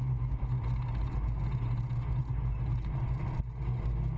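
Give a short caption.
Suzuki Swift Sport Stage 2 tuned 1.6-litre four-cylinder engine pulling hard on track, heard from inside the cabin.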